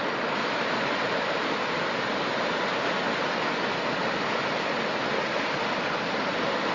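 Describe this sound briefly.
River rapids: fast water rushing over and around boulders, a steady, unbroken roar of white water.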